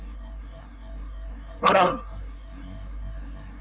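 Steady low electrical mains hum with faint steady overtones, picked up through the microphone's sound system. A man says one short word about two seconds in.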